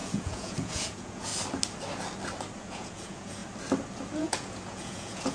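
Paper and cardboard handling: soft rustles and light clicks as books and sheets are moved about inside a cardboard box.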